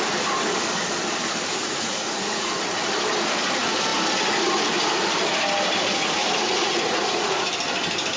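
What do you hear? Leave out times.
Mine-train roller coaster car running along its track: a steady, loud mechanical rattle and rush with hiss.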